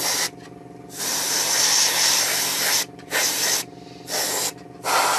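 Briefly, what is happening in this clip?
Airbrush spraying a light mist coat of grey primer at low air pressure.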